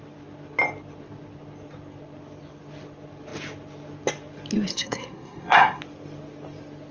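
A few light, scattered knocks and clinks of kitchen utensils as roti dough balls are handled on a steel bowl and board, the loudest about five and a half seconds in as the wooden rolling pin is taken up. A low steady hum runs underneath.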